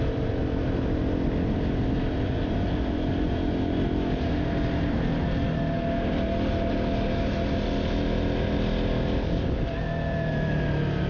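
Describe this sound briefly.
KTM 200 Duke's single-cylinder four-stroke engine pulling up through the gears.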